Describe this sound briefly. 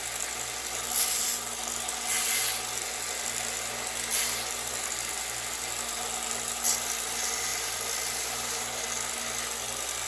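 Small benchtop belt sander running steadily with a motor hum, with a 3D-printed TPU plastic part pressed against the moving belt for sanding. Short, sharper rasps come now and then as the plastic bites into the belt.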